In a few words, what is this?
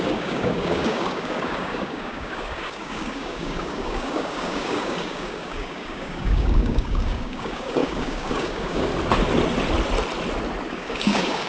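sea waves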